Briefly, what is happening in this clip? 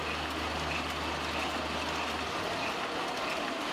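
Small offset printing press running with a steady mechanical clatter.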